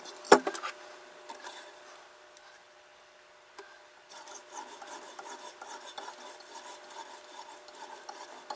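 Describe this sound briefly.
Sharpening stone on a guided-rod knife sharpener rasping back and forth across the edge of a clamped chef's knife.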